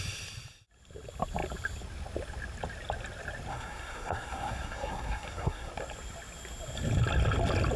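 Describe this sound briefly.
Scuba breathing heard underwater.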